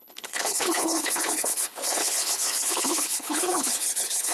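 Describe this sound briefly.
Crinkling and rustling of foil and plastic packets as powder is shaken out into a plastic cup.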